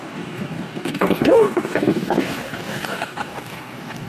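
A voice calling out over steady outdoor air noise from about a second in, with a run of sharp knocks and clatter over the next two seconds.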